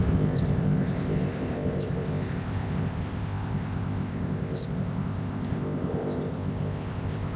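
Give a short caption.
Steady low hum of a vehicle engine running.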